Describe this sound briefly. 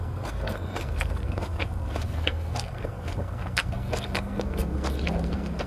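Close-miked eating.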